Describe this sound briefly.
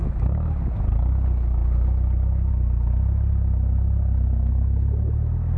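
Toyota 4Runner's engine pulling steadily under load as the truck climbs a muddy bank.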